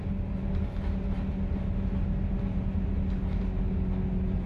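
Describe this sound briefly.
Scania K230UB bus's diesel engine and ZF Ecomat 6HP502C automatic gearbox running at low speed, heard from inside the cabin: a steady low drone with a whine that slowly falls in pitch, and a few short rattles.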